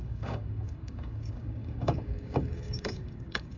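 Car keys jingling and clicking a few times as they are fished out, over a low steady vehicle rumble.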